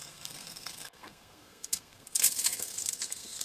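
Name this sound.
birds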